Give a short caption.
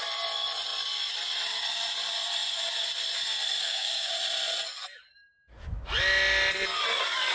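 Homemade cordless circular saw, driven by a motor salvaged from another tool, running and cutting through thin boards such as 8 mm plywood. It goes in four runs with pauses between.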